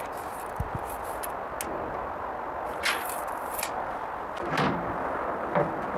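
A few light clicks and knocks over a steady background hiss, the loudest a sharp knock about four and a half seconds in: a tape measure being handled against the steel barrel of a smoker.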